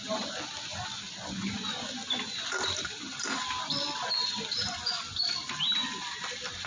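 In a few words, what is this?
utility knife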